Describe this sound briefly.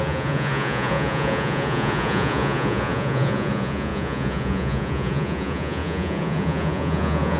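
Steady city street traffic rumble.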